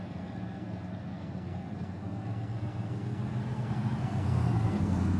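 Diesel engine of a GE 65-ton switcher locomotive running steadily as it pulls away with its train. Road traffic passes close by, getting louder in the second half.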